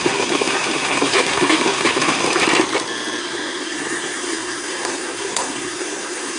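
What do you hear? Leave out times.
KitchenAid stand mixer motor running with its paddle beating cake-like cookie batter, a steady motor whine.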